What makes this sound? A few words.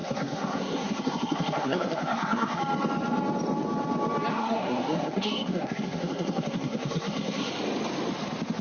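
motorcycle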